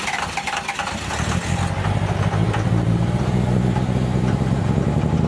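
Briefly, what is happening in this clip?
A motor vehicle's engine running, its pitch dropping and rising again several times as it is revved, over a loud steady hiss.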